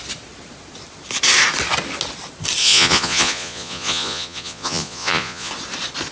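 A softcover picture book being opened and its pages smoothed flat by hand: faint paper rustling and swishing, with a few light crinkles and taps near the end.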